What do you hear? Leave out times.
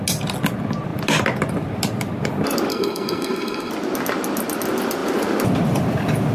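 Hard plastic clicks and knocks as a 3D-printed battery module enclosure is handled and fitted together.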